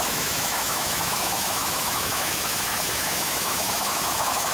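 CNC plasma cutter torch cutting through a metal sheet: a loud, steady hiss of the arc and its air jet, unbroken throughout.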